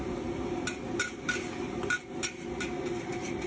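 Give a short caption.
Metal wok spatula and ladle clanking and scraping against a large wok while noodles and prawns are stirred in bubbling broth. The knocks come in quick runs over a steady background rumble.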